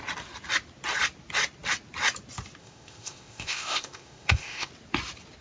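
Freshly glued paper being rubbed and pressed flat onto a journal page with fingers and a card: a run of short, irregular, soft rubbing and scraping strokes.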